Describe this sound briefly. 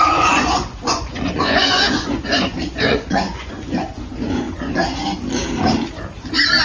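A pen of two-month-old pigs grunting and squealing, many short, irregular calls overlapping.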